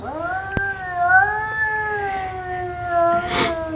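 A cat yowling in a territorial standoff with another cat through a glass door. It gives one long, wavering caterwaul that starts about half a second in and slowly drops in pitch. A sharp click comes shortly after the yowl begins, and a short noisy burst comes near the end.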